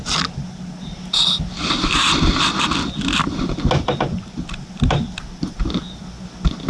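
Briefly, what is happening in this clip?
A raccoon eating oatmeal from a plastic bowl: irregular clicks and short scraping sounds as it feeds.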